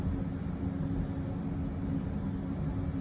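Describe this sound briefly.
Running noise heard inside a moving passenger train car: a steady low rumble with a constant hum.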